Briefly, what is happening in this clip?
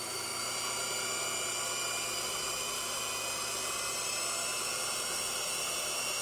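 Brushed electric motor running a belt-driven generator, its whine climbing slowly and steadily in pitch and getting a little louder as it is pushed to higher speed. The generator is loaded more and more while charging a battery.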